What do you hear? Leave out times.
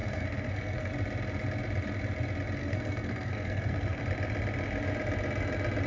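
Crestworth Galaxy fibre-optic lamp running, its motor-turned colour wheel making a faint steady hum with several steady tones.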